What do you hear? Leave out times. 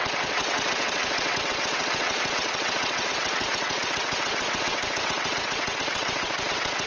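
Hand-cranked 9mm Gatling gun firing a long, continuous string of rapid shots. A few ragged shots start it.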